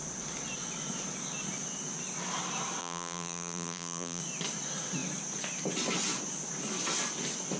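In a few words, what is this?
fuel tank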